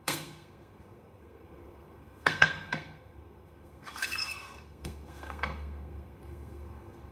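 Stainless-steel idli plates and a serving platter being handled and set down on a stone countertop: a few separate knocks and clinks, with one short metallic ring about four and a half seconds in.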